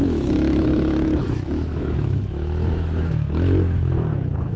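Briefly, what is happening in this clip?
Stock Honda CRF110F's small air-cooled four-stroke single-cylinder engine revving hard under load, its pitch climbing and dropping back again and again as the throttle opens and shuts and the gears change, over a steady noisy rush.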